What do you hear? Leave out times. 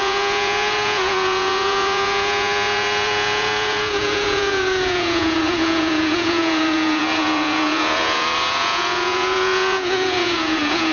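Formula 1000 race car's 1000 cc motorcycle engine at high revs under full throttle, with brief steps in pitch at each upshift.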